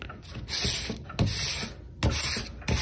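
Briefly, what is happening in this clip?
Sandpaper on a sanding block rubbed across a flat engraved brass dial plate in about five hissing strokes, scouring off the remaining tarnish so the silvering will take.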